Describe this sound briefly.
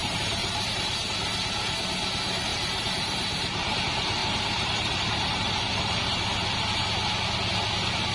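Assembled bandsaw mill running steadily as it saws a beam of Javanese salam wood: a constant machine drone with the hiss of the band blade in the cut.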